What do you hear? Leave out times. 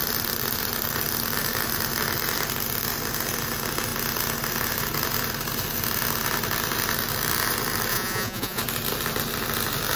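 Electric arc welding a steel plate onto a steel post: a steady, unbroken arc crackle.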